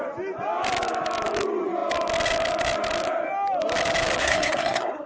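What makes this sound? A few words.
crowd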